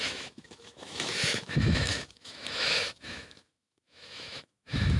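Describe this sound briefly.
Footsteps crunching and rustling through dry fallen leaves at a walking pace.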